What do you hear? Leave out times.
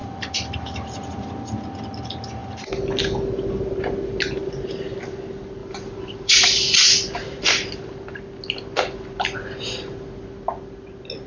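Close-miked chewing and wet mouth clicks from someone eating very spicy Schezwan fried rice, over a faint steady hum.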